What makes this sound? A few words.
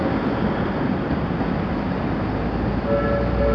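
crossing bell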